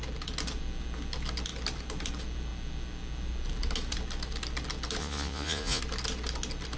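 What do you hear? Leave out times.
Typing on a computer keyboard: quick runs of key clicks broken by short pauses, over a steady low hum.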